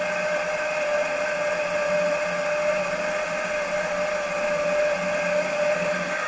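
Milling machine's spindle motor running steadily while a tapping drill cuts a small tapping hole in a casting, giving a constant whine with overtones and a low hum.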